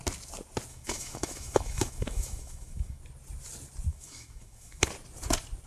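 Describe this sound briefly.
Boxing gloves smacking punch mitts in quick runs of combinations, with footsteps shuffling on grass.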